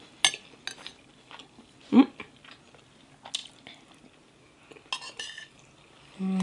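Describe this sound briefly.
Spoons and forks clicking and scraping against plates and a glass serving bowl, with faint chewing between the clinks.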